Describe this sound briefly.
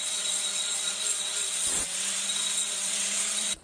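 Hand file scraping across the edge of a rusted metal spatula blade.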